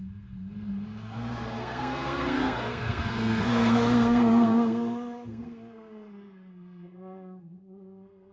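Rally car engine at full throttle, coming up the road, passing close by and fading away. The pitch climbs, drops once with a gear change about two seconds in, and the sound is loudest around four seconds in.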